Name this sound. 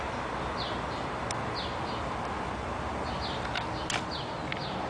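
engine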